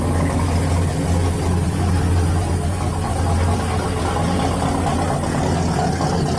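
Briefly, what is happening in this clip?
A pickup truck's engine running and pulling away, with several abrupt changes in the sound.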